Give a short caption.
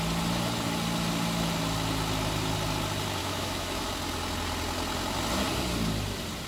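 Truck engine running under load as it tries to climb a slippery, rutted slope.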